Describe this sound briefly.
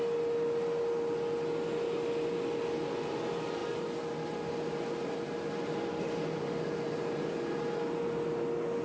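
SCM industrial CNC router's spindle machining white-faced particleboard panels: a steady whine over a dense rushing noise.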